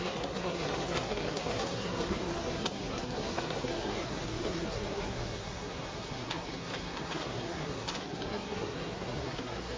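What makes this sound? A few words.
wind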